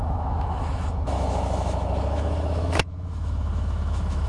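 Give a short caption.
2018 Harley-Davidson Sport Glide's Milwaukee-Eight V-twin running steadily through a Bassani Road Rage 2-into-1 exhaust while riding at low speed.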